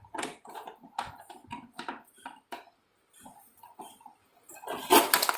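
Plastic RO membrane housing being handled and pushed into its mounting clips inside a water-purifier cabinet: a run of light knocks and scrapes of plastic on plastic, with a louder, denser cluster of knocking and rubbing about four and a half seconds in.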